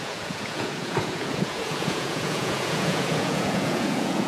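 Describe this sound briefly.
Small sea waves washing onto a pebble beach in a steady rush of surf.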